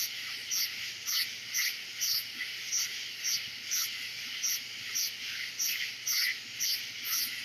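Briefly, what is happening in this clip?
Dense summer-night insect chorus of katydids and crickets.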